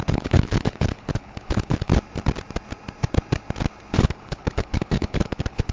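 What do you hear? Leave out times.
Crackling radio static from an analog 5.8 GHz FPV video link, coming in bursts over a steady hiss and hum.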